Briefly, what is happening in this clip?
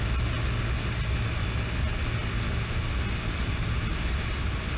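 Honda CB motorcycle running steadily at cruising speed, engine hum mixed with wind and road noise, echoing inside a road tunnel.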